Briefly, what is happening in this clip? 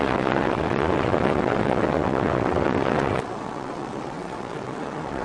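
Saturn IB rocket's eight kerosene-fuelled H-1 first-stage engines in flight just after liftoff: a loud, steady rush and rumble.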